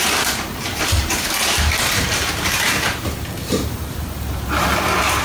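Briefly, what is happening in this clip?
Dry cat food rattling in a few short bursts.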